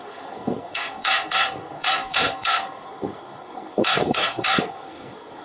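Hammer striking a pin punch to drive a roll pin into the selector shaft of an automatic transmission case: nine sharp metallic taps in three quick sets of three, each with a short ring.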